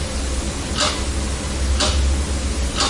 5min-kleinerRaum-lauteUhr
5 minutes in a small room within a load clock is ticking. Somewhere in the middle there is a soft crack.
watch, ticking, indoor, quiet, clock